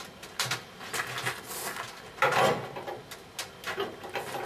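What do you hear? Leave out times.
Irregular clanks and knocks of fire irons and metal fittings on a steam tank locomotive's footplate as the crew tends the open firebox during a warm-up firing.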